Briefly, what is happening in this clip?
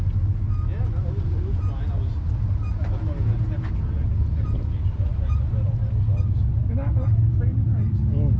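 Voices of people talking in the background, in short scattered snatches, over a steady low rumble.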